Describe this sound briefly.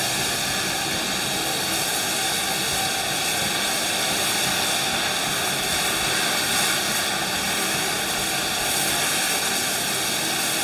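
NSW 38 class Pacific steam locomotive 3801 hissing steadily.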